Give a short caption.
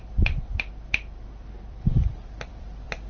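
Plastic Lego Technic pieces clicking and rattling as a hand rummages through plastic parts trays for a piece: a string of faint, sharp, irregular clicks with a few soft thumps.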